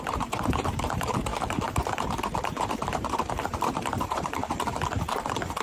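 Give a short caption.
A horse's hooves clip-clopping on a paved road in a fast, even beat as it is ridden along.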